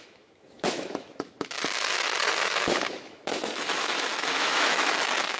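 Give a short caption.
Aerial fireworks going off.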